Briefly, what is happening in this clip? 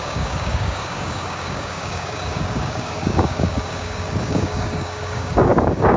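John Deere 8R-series tractor's diesel engine idling with a steady low rumble and a faint steady whine.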